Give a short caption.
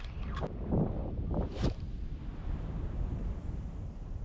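Wind buffeting the microphone, with the canal's water washing along the rocks.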